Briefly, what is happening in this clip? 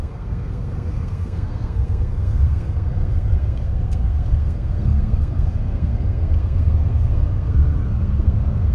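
Steady low rumble of a car driving slowly on an unpaved dirt track, heard from inside the cabin.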